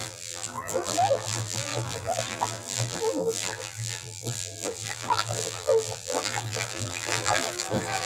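Water running and splashing into a plastic bucket, over a steady low hum.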